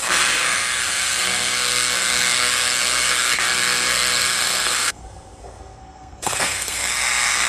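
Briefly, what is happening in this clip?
Welding arc buzzing steadily as an aluminium intercooler is stitch welded.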